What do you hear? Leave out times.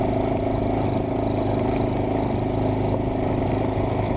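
ATV engine running steadily while riding along a dirt trail.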